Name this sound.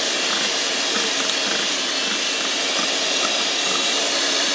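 hand mixer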